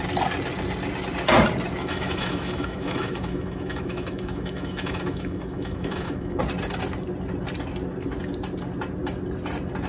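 A sharp knock about one and a half seconds in as the plastic cup is set down, then a wooden spoon stirring thick curry in a pot, with small scrapes and a click, over a steady low hum.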